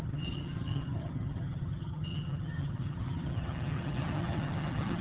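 A motorbike engine running steadily close by, its low pulsing rumble growing slowly louder. A few short high chirps sound over it in the first half.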